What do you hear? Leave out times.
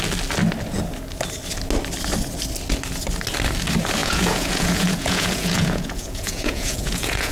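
Hands crumbling and squeezing dry reformed gym chalk, a crunchy crackle of powder and small chunks with scattered sharp snaps as pieces break.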